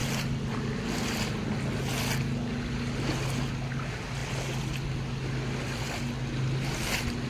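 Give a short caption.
Rainwater running across a flooded road.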